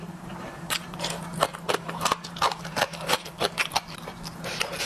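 Close-miked chewing of a mouthful of spicy noodles: irregular wet mouth clicks and smacks, over a steady low hum.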